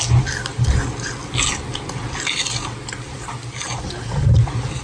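Celery with peanut butter being bitten and chewed, a few short crisp crunches in the first half. A louder low thump comes a little after four seconds in.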